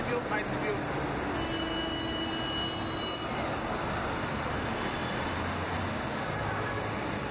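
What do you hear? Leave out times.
Steady road traffic noise from passing vehicles, with indistinct voices in the background.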